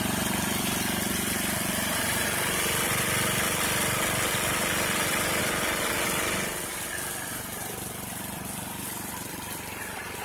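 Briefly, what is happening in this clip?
Red Lion gas-engine semi-trash pump running steadily while it pumps muddy water through its suction and discharge hoses.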